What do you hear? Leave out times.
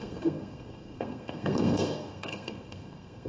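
Steel roller chain of a go-kart being handled.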